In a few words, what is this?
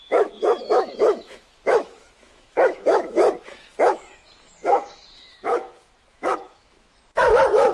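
dog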